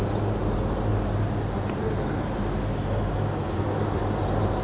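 A steady low mechanical hum, like an engine or motor running, over a constant background noise. A few faint high chirps come through about a third of a second in and again near the end.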